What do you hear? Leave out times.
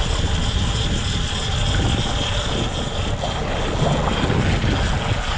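Wind buffeting the microphone over the steady drone of a boat motor.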